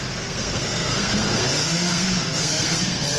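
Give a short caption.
Small two-stroke engines of youth 50cc/65cc dirt bikes revving hard as they pull away from a race start, the pitch rising and falling as they accelerate.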